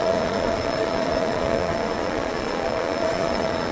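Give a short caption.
Upright vacuum cleaner running steadily while being pushed over a rug, with a constant motor whine and a fainter high whistle above it.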